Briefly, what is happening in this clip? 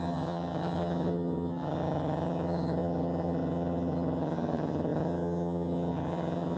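Dirt bike engine heard on board.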